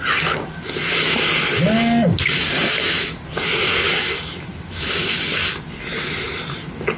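A man breathing audibly in and out through his nose about five times while chewing a mouthful of candy twist, with a short hummed 'mm' about one and a half seconds in.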